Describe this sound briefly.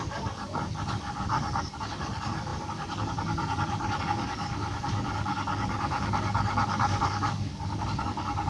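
Graphite pencil scratching on paper in rapid, short hatching strokes.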